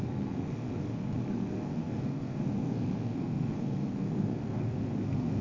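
Steady low rumble of an Airbus A340-300 in flight, heard inside the cabin: its CFM56-5C engines and the airflow past the fuselage, with a faint steady whine above the rumble.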